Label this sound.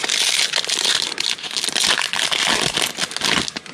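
card pack wrapper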